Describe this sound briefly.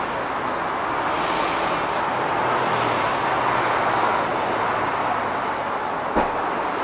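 Road traffic on a city street: cars and a city bus driving past, a steady noise of tyres and engines that swells and fades as each vehicle goes by.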